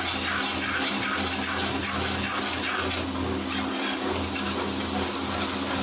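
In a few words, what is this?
frying food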